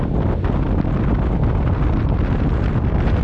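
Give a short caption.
Loud, steady wind buffeting on the microphone of a motorcycle riding at road speed, with engine and road noise blended into the rush.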